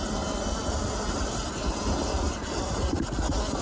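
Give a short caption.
Sur-Ron Ultra Bee electric dirt bike ridden up a dirt trail: a steady rush of wind and tyre noise on loose dirt, broken by irregular knocks and thumps as the bike goes over bumps.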